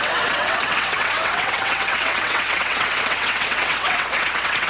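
Sitcom studio audience applauding with laughter mixed in, a sustained reaction to a joke.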